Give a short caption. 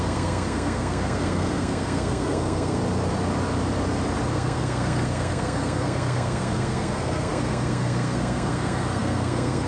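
A boat's engine running steadily, a constant low drone that does not change.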